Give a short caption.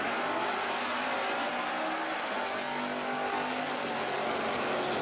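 Two drag-racing cars' engines held at a steady rev on the starting line.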